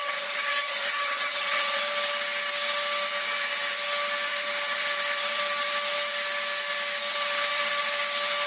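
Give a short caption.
Dremel rotary tool with a diamond burr running at steady high speed, grinding into wet stone: a constant motor whine over a gritty hiss.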